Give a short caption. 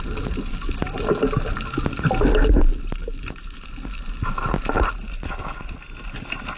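Underwater sound picked up by a camera's microphone beneath the surface: water rushing and gurgling.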